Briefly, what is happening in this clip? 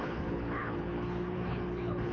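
A motorboat's engine running under way, with wind on the microphone and water rushing past the hull.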